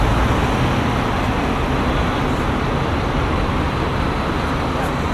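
Steady city road traffic: motor vehicles running past on a busy street.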